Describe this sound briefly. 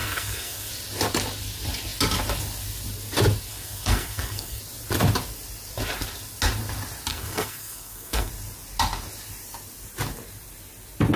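Metal kitchen tongs clicking and tapping against a frying pan as pieces of fried dough are lifted out of hot oil, over a faint sizzle of the oil.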